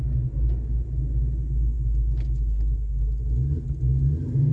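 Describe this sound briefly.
1982 Ford Mustang GT's V8 engine driving the car slowly down a street, heard from inside the car.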